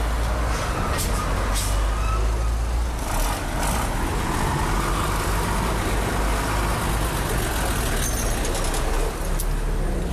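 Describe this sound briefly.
Road traffic on a busy street: vehicles passing, with a constant low rumble.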